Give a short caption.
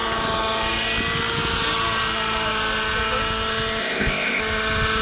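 Radio-controlled model helicopter flying.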